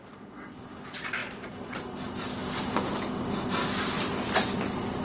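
Playing cards being handled on a table: soft sliding rustles of card stock, two longer ones near the middle, and a few sharp taps and clicks as cards are drawn and set down. A faint steady hum lies underneath.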